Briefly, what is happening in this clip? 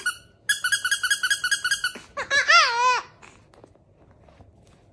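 A plush squeaky dog toy is squeezed fast and repeatedly, giving two runs of quick high squeaks.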